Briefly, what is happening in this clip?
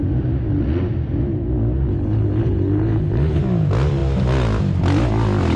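Racing ATV engines revving up and down as quads pull through the course one after another.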